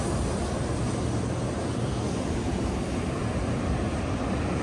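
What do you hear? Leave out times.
An N700S Shinkansen train running slowly alongside the platform, with a steady low rumble.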